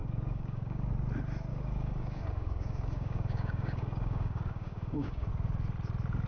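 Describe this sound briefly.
Motorcycle engine running while riding a dirt track, under a loud, steady low rumble of wind on the microphone, with a few short knocks from the rough ground.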